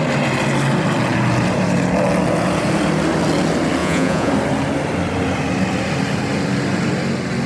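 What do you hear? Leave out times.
Super-truck race engines at full throttle as the pack runs past, several engine notes overlapping and shifting in pitch.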